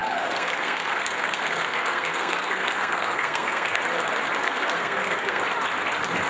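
A large standing audience applauding, many hands clapping in a dense, steady patter.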